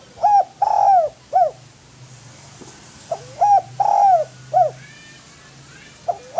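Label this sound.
dove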